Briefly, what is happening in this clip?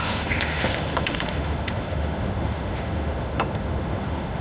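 Handling noise from a carbon fishing pole being shipped back and worked by hand.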